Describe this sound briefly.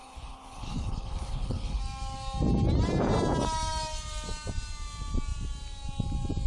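Brushless electric motor and propeller of a foam RC model jet whining overhead in a steady tone.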